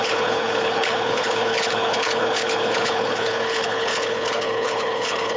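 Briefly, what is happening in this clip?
Radio-controlled construction machine working, its small electric drive giving a steady, unchanging whine over dense clicking and rattling of gears and moving material.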